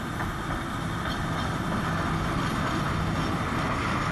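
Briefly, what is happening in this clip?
Loaded freight train of open-top wagons rolling past close by, with a steady rumble and wheels clicking over the rail joints.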